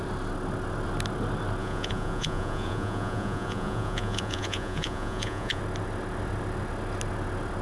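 Mercedes-Benz Citaro C2 city bus's diesel engine idling steadily at a stop, with scattered sharp clicks over the hum, most of them in the second half.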